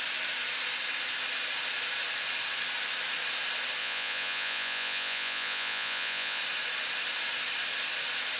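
Large vertical band sawmill cutting lengthwise through a monkeypod slab as the log carriage feeds it past the blade: a steady, even hiss with a faint hum underneath.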